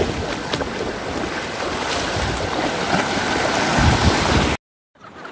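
Shallow surf washing and foaming over a sandbar, with wind buffeting the microphone; it cuts off abruptly about four and a half seconds in.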